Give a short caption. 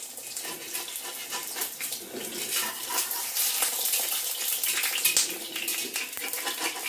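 Metal spatula scraping and clinking against a wok while an egg fries and sizzles in hot oil.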